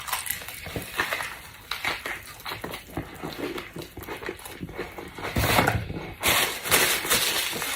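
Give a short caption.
Paper burger wrapper crinkling and rustling in the hands, in short irregular bursts.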